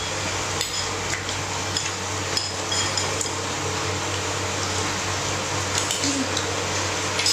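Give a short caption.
Metal fork and spoon clinking against a ceramic bowl of instant noodle soup in frequent small taps, with noodle slurping, over a steady low hum.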